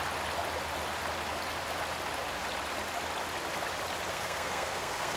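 Steady rush of a river running over whitewater rapids.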